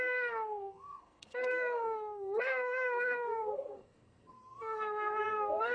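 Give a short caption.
Long, drawn-out meows in a back-and-forth series, from a cat and a person imitating cat calls.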